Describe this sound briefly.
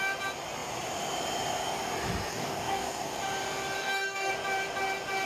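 CNC router spindle running under a dust-collection hood as it cuts fluting grooves into a wooden board: a steady, high, multi-toned whine over the rush of the vacuum.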